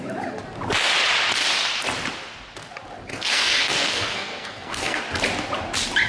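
Fighting sticks swishing through the air and cracking on contact as two stick fighters trade blows, with a quick run of sharp strikes near the end.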